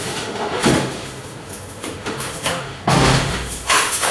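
Knocks and thumps of a large wrapped parcel handled and set down on a wooden floor and the front door being shut and latched, with the loudest thump about three seconds in.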